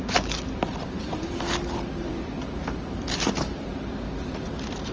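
Cardboard-and-plastic boxes of die-cast model cars being handled and shifted against one another, with a few scattered clacks and rustles over a steady low background hum.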